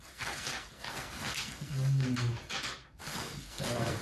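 Plastic packing material crinkling and rustling in quick bursts as a hand rummages through a cardboard box. A brief low hum comes about halfway through.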